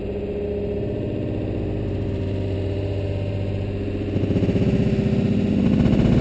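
Steady low droning hum with a fluttering texture, growing louder about four seconds in.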